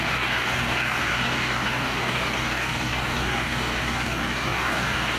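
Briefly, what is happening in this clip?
1941 Vivian diesel engine running steadily in the tug's engine room, a deep even rumble.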